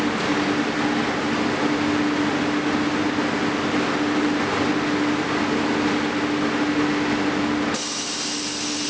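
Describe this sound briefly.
Jensen multistage ultrasonic parts-washing line running: a steady machine hum with a high, thin whine.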